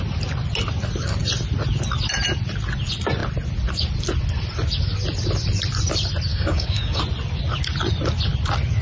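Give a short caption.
Close-up eating sounds of people chewing fried earthstar mushrooms: short mouth clicks and smacks at irregular intervals.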